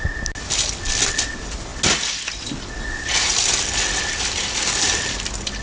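Handling noise of a camera being moved and set in place, with one sharp knock a little after one and a half seconds in and a stretch of rustling in the second half. A faint high tone comes and goes in the background.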